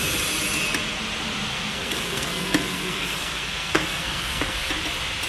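Steady hissing background noise with a few faint, sharp metal clicks from a hand tool turning a screw on the machine.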